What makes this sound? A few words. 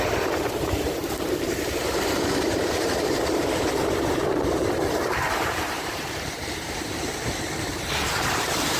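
sea waves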